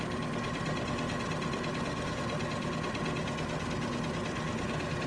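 Retsch PM200 planetary ball mill running at 550 rpm with no grinding jars fitted: a steady machine whir with a constant high whine and a fast, even pulsing.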